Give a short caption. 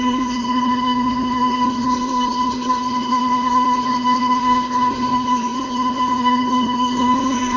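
Stepper motor driving a Taig headstock spindle through a belt, running with a steady whine of several held tones.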